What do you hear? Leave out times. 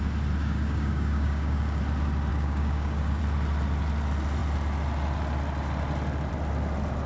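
John Deere 9520 four-wheel-drive tractor's six-cylinder diesel engine running steadily while it pulls a grain chaser bin across stubble.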